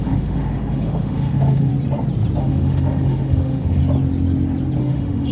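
Chickens clucking nearby, with many short, high, rising chirps scattered throughout, over a steady low hum.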